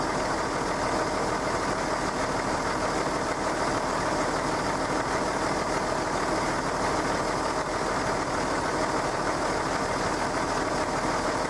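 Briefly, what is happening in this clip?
Deutz-Fahr tractor's diesel engine idling steadily.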